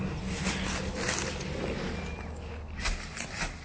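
Rustling, scuffing and a few knocks as a person climbs down through the hatch into a metal gun turret, with clothing and dry leaves brushing. The knocks come in two clusters, about half a second in and again around three seconds in.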